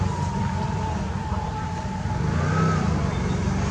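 Steady low background rumble, like an engine or traffic running, with a few faint wavering high tones.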